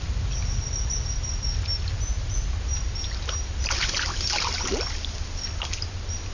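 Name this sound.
wading heron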